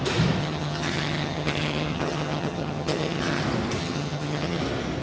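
Ball hockey play: several sharp knocks and thuds of sticks and the plastic ball striking the floor and boards, over a steady low background.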